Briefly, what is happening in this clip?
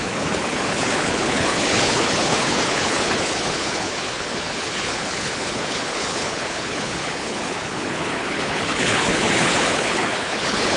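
Ocean surf, waves breaking and washing with wind over them, the noise swelling and ebbing.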